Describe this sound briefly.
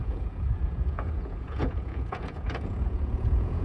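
JCB backhoe loader's diesel engine running steadily.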